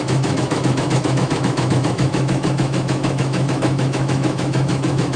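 CNY computerized embroidery machine stitching a test design: the needle mechanism makes a rapid, even clatter of about ten stitches a second over a steady low hum.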